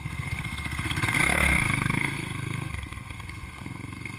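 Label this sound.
dirt bike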